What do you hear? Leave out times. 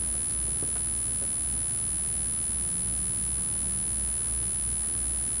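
Steady low wind rumble on an outdoor microphone.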